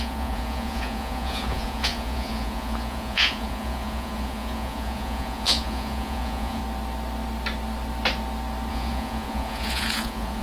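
Steady hum of several fixed tones, with about half a dozen short sharp clicks scattered through it, the loudest about a third of the way in.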